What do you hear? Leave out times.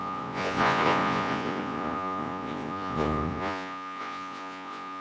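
Tennis racket striking a ball.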